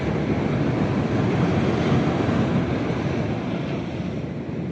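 Ocean surf washing on the beach, with wind rumbling on the microphone; the wash swells in the first couple of seconds and eases toward the end.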